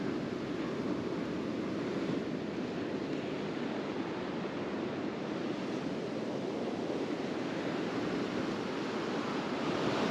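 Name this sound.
ocean surf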